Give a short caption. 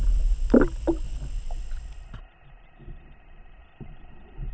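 Underwater sound picked up through an action camera's waterproof housing as a lure is worked past it.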